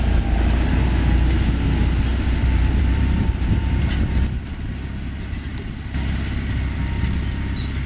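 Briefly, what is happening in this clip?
John Deere 2850 tractor's six-cylinder diesel engine running steadily while pulling an offset disc harrow through a field. Its pitch and loudness change abruptly several times.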